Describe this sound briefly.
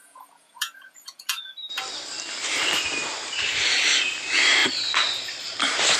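Light metallic clicks and clinks of a T-handle socket wrench being handled against the engine's recoil-starter housing.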